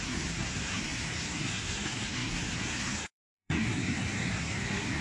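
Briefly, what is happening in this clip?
Steady rushing of fast-flowing muddy floodwater in a swollen river.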